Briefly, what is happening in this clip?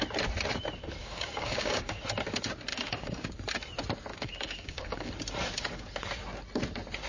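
Close handling noise of a cable being pulled and fed along plastic interior trim and carpet.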